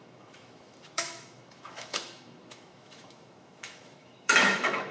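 Sharp clicks and knocks of hand tools and metal parts being handled while fitting radiator hoses: a few single clicks, then a louder rattling clatter about four and a half seconds in.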